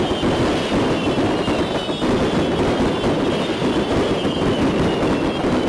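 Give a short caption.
Fireworks display at full barrage: a loud, continuous mass of bangs and crackling from many shells and ground effects going off at once.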